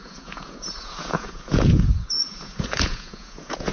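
Footsteps through forest undergrowth, dry sticks and litter crackling underfoot, with a sharper snap of a stick about three seconds in.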